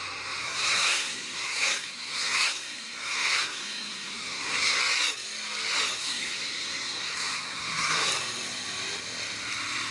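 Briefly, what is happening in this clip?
Dirt late model race cars' V8 engines running at racing speed, first heard from a distance with a wavering pitch.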